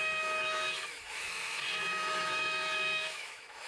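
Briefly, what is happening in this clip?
Chainsaw cutting into a wooden sign board to carve out the letters.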